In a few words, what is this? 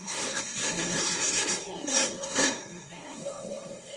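spatula scraping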